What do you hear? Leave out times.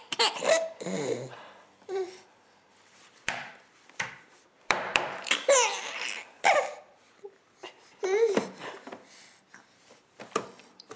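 A nine-month-old baby laughing in several bouts of belly laughs and giggles, set off by sharp hand slaps on a table.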